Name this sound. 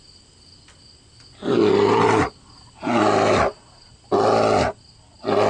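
roar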